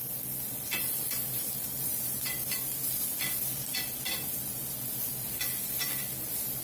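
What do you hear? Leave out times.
Sliced onions and red bell pepper sizzling on a ridged grill pan over a gas burner as they char. Metal tongs click against the pan now and then as the pieces are turned, over a steady low hum.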